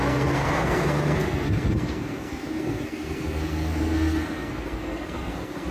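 Road traffic: motor vehicle engines idling and moving, a steady low hum, a little louder in the first couple of seconds.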